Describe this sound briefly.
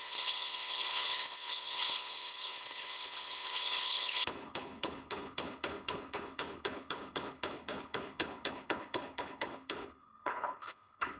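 A metal lathe spinning a wooden tool handle while a hand-held turning chisel cuts it: a steady whine with a hiss of cutting.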